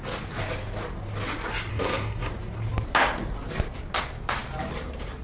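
Bricklaying: a mason's steel trowel scrapes and slaps cement mortar, and bricks are knocked into place on the wall. It comes as a scattering of sharp knocks and scrapes, the loudest a little over three seconds in.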